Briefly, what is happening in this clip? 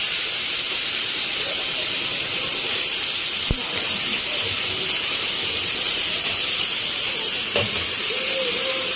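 Diced bottle gourd sizzling in hot refined oil in a kadhai: a steady frying hiss that starts as the first handful goes in, with a few faint knocks as more pieces are dropped into the pan.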